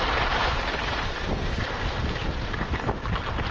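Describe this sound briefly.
Wind buffeting the microphone at skiing speed, mixed with the hiss and scrape of skis running over groomed snow.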